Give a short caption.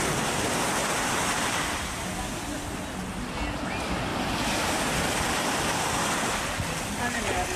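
Small sea waves breaking and washing up onto a sandy shore.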